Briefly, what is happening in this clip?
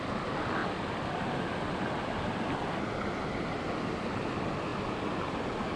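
Steady, even rush of a river flowing over rocks at a waterfall.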